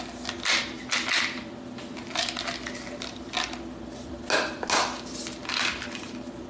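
Handling noise: scattered sharp clicks and short crinkles from small objects being handled close to the microphone, over a faint steady hum.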